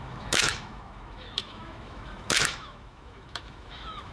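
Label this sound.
airsoft pistol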